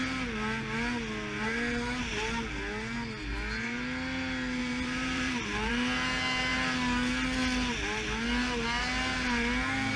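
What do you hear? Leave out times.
Snowmobile engine running hard under throttle through deep powder snow.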